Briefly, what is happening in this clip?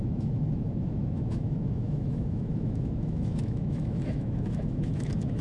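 Steady low rumble of a Boeing 777-300ER's cabin in cruise, engine and airflow noise.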